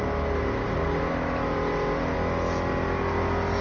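A neighbour's electric power drill running steadily, heard from next door as a sustained motor whine made of several steady tones, shifting slightly in pitch about a second in.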